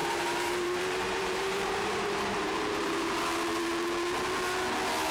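A pack of race cars racing past, several engines at high revs at once, their pitches overlapping and shifting slightly. Loud throughout.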